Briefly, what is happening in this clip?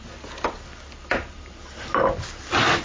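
A few separate sharp knocks and light clatters, like wooden things or tools being handled.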